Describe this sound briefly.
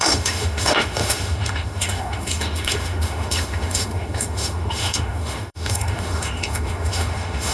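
Eating sounds of methi paratha and aloo sabzi being eaten by hand from steel plates: scattered chewing and short clicks of fingers and food on the plates over a steady low hum.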